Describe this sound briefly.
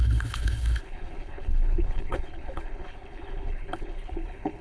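Wind rumbling on the microphone outdoors in wet snow, with scattered light taps.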